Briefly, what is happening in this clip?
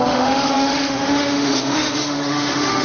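Racing motorcycle engines on a sand track, revving up and down as the bikes accelerate, shift and ease off for the turns. Engine notes rise and fall as bikes pass, with two or more running at once at times.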